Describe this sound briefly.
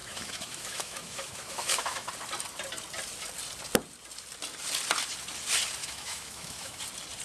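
Goats tearing at and chewing the leaves of a leafy branch: a steady rustle of foliage with crackles and sharp snaps.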